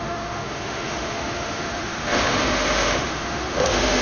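JMC iHSV57 100-watt servo motor driving a Taig CNC mill's table along its lead screw at 150 inches per minute. There is a short run with a steady whine about two seconds in, then a second run starting near the end. The vibration in it comes from the makeshift shaft coupler, which the owner is pretty confident of.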